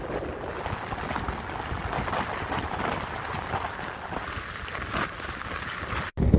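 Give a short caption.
Rushing wind and tyre noise from a vehicle driving along a freshly surfaced motorway, a rough, crackly hiss.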